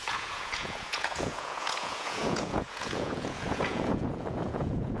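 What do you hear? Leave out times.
Ice skate blades scraping and carving on the ice, heard close up from a skater's helmet, with many sharp clacks of sticks and puck throughout and voices calling out now and then.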